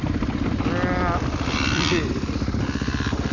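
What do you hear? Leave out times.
Dirt bike engine running steadily with a dense, fast firing rhythm, heard from the rider's own helmet camera.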